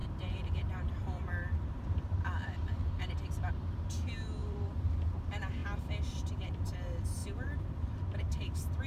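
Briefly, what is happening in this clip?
Steady road and engine rumble inside the cab of a Chevrolet van cruising on a wet highway, with faint talking over it.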